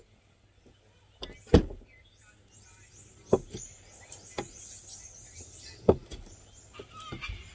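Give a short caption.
A metal tin of Spam being worked open and emptied on a wooden cutting board.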